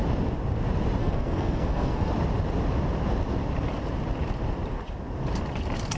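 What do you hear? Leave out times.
Mountain bike descending a dirt singletrack: a steady rush of wind on the camera microphone mixed with tyre rumble over the dirt, with a few sharp clicks and rattles from the bike.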